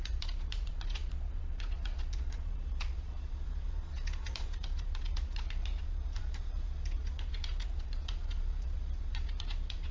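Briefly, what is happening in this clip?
Computer keyboard being typed on in short bursts of keystrokes with pauses between, over a steady low hum.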